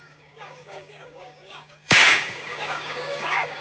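A single loud, sharp bang about two seconds in that dies away within half a second, among faint voices and a steady low hum.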